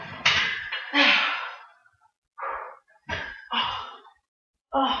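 A man grunting and blowing out hard breaths in several short bursts, straining to press a barbell on a bench.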